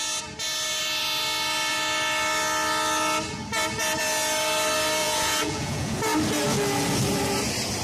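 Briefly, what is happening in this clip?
Express passenger coaches rolling past close by, wheels clattering over the rail joints.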